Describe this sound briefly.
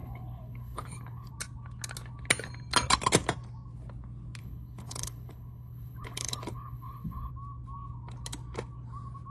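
Hand work on a scooter's oil filter.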